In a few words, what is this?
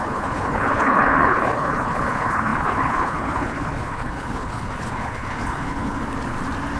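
rabbit chewing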